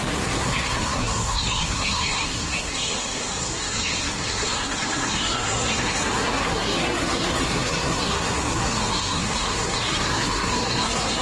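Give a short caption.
Island nature ambience: birds chirping.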